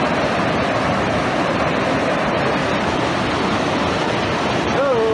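Steady rush of water tumbling over the small cascades of a waterfall. Near the end a person's voice starts one long held note.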